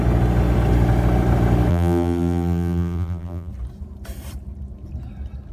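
Small portable generator's engine running steadily, then shut off about two seconds in, its note falling as it spins down. A short hiss follows about four seconds in.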